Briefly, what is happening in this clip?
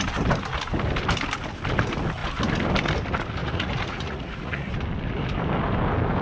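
Mountain bike descending a rocky dirt trail: tyres crunching over gravel and loose stones, the bike rattling, with frequent sharp knocks, over a continuous low rumble of wind on the camera's microphone.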